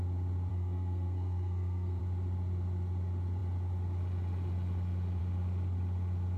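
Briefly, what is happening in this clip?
Bombardier Q400's Pratt & Whitney PW150A turboprop and propeller droning steadily in the climb after takeoff, heard inside the cabin beside the wing as a loud, deep hum.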